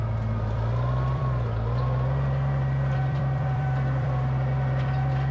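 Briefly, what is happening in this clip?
Tractor engine idling at a steady pitch.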